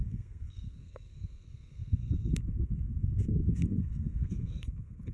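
A herd of horses galloping over a grass pasture, a dense, irregular drumming of hoofbeats that sounds like thunder. It grows louder about one and a half seconds in as the herd comes closer.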